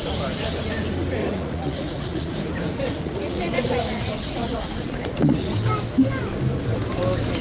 Parque de la Floresta - Parque de la Floresta (Estéreo)
People talking, nature in city and birds.
Antioquia, Colombia, 30 July 2018